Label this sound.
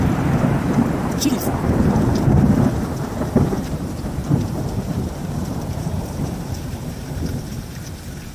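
thunder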